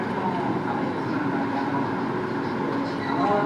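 Steady low background hum of a quiet room, with a faint voice about three seconds in.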